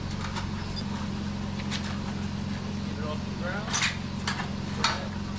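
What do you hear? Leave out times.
Toyota Tacoma pickup idling steadily as a boat trailer is hitched to it, with sharp metal clinks from the trailer coupler and safety chains scattered through.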